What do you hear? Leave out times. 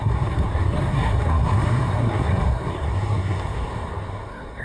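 Airflow buffeting the microphone of a camera mounted on a paraglider in flight: a steady low wind rumble.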